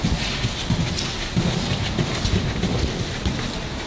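Hooves of a Friesian horse walking on the sand footing of an indoor arena: soft, uneven thuds about two a second.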